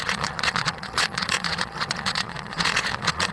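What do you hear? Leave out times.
Wheels rolling over a wet wooden plank bridge, clicking rapidly and irregularly across the board joints.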